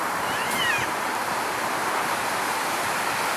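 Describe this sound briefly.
Bull elk working its antlers in the branches of a small evergreen.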